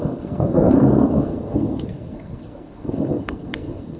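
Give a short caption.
Thunder.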